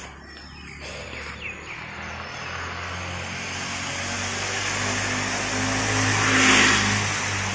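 A motor vehicle passing: its engine grows steadily louder, peaks about six and a half seconds in, then begins to fade.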